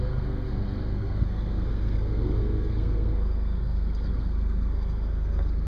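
Steady low rumble of wind and road noise in an open-top Mercedes convertible, with its engine running underneath.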